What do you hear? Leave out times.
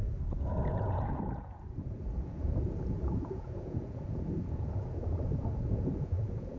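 Water sloshing and gurgling against a GoPro in its waterproof housing during a swim in the sea, heard as a loud, gusty, muffled low rumble.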